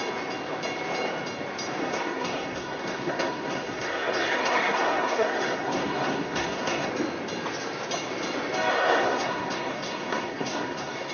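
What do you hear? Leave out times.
Train cars rolling past, wheels clacking and rumbling on the rails, while the train's multi-chime air horn sounds several blasts.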